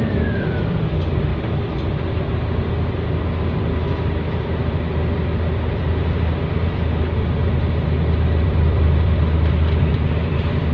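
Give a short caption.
Scania L113CRL bus's turbocharged 11-litre straight-six diesel heard from inside the cabin: the engine pulls with a high, rather loud turbo whine.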